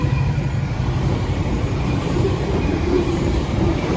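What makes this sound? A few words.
freight train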